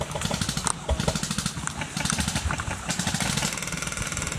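Airsoft electric guns (AEGs) firing full-auto: a rapid, even run of shots with the buzz of the gearbox.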